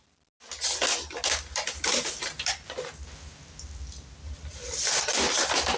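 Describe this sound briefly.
Brown paper takeaway bag rustling and crinkling as it is handled, in irregular bursts.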